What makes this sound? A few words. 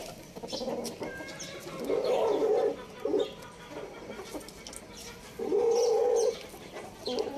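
chicken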